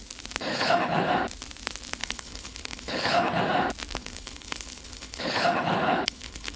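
A man's breathy sigh, repeated three times about two and a half seconds apart like a loop, with faint clicks between.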